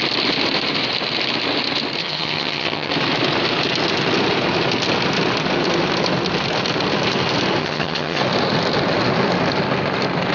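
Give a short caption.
Hail and heavy rain pelting a car's roof and windows, heard from inside the car as a dense, steady clatter of countless small impacts.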